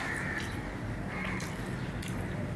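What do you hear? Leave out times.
Crows cawing over and over in the background, with soft clicks and squelches from a hand mixing biryani rice on a plate.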